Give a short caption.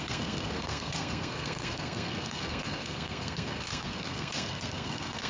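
Ambient soundscape of irregular sharp crackles and ticks over a steady hiss, with a faint steady high whine.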